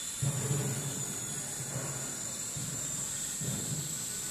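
EPE foam and aluminium foil laminating machine running: a steady, loud hiss with a constant high-pitched whine, and a few irregular low rumbles.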